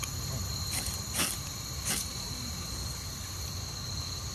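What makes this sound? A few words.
fire striker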